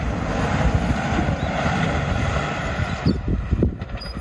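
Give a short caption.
Mercedes Sprinter motorhome's diesel engine working hard under load as the van crawls through a rocky creek dip and climbs the steep bank out of it, the engine note rising on the climb.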